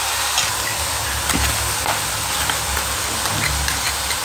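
A pan of grated coconut cooking on the stove with a faint steady hiss, and a few light clicks and ticks as powdered sugar is tipped into it.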